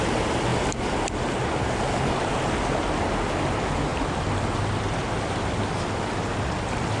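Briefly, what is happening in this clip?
Steady rush of river water with a low hum of road traffic underneath.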